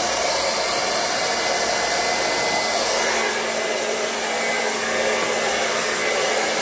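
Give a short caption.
Hand-held hair dryer on a cool, low setting, blowing steadily with a faint whine, its hiss changing a little as it is moved about.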